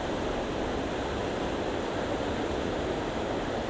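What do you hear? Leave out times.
Fast floodwater of a swollen, muddy river rushing past, a steady even rush.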